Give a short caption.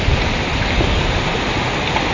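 Steady rushing of a shallow, rocky river flowing over stones, with irregular low rumbles of wind on the microphone.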